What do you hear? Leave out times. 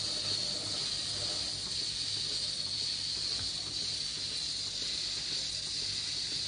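Robotic milking machine running with its teat cups on a cow's teats: a steady hissing over a low hum.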